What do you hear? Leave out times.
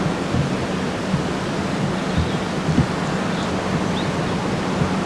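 A steady, even hiss that holds one level throughout.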